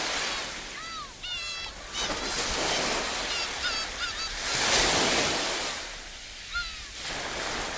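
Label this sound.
ocean waves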